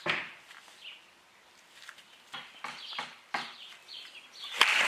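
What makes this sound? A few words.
baseball bat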